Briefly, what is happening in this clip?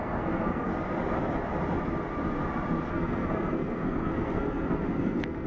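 JR Hokkaido 711 series AC electric multiple unit running at speed, heard from the front of the train.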